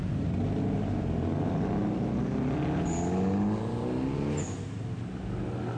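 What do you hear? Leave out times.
A procession of sports cars, Nissan 350Zs among them, pulling away one after another past the listener. Each engine revs and rises in pitch as it accelerates by.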